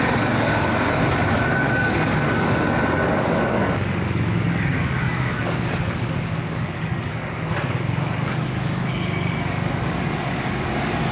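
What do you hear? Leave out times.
Twin-engine jet airliner on final approach passing low overhead with its landing gear down.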